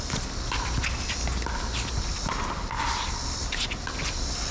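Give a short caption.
Pickleball paddles striking the hard plastic ball in a doubles rally.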